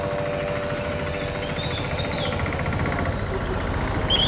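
Vehicle engine running with a steady low rumble, with a few short high bird chirps over it, one about two seconds in and another near the end.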